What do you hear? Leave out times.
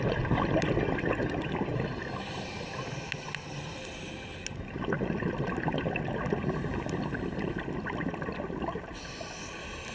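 Water gurgling and rushing in two long surges, with a couple of sharp clicks in between.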